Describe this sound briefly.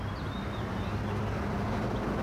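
A motor engine's steady low hum that grows gradually louder, as of an engine drawing nearer.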